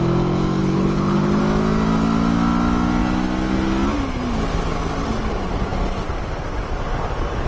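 Kawasaki Versys 650's parallel-twin engine pulling hard under acceleration, its pitch rising steadily for about four seconds, then dropping suddenly at an upshift and settling lower. Heavy wind rush over the microphone runs underneath.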